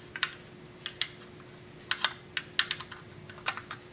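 Light, irregular clicks and taps of hard plastic as an assembled 1/25-scale plastic model car is handled and turned in the hands, with more of them after about two seconds in. A faint steady hum runs underneath.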